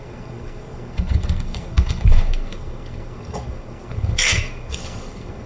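Typing on a computer keyboard: two quick flurries of keystrokes, ending in one hard keystroke as the message is sent. A short breathy sound follows about four and a half seconds in.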